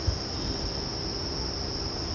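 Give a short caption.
Insect chorus, crickets by the sound of it: one steady high-pitched drone.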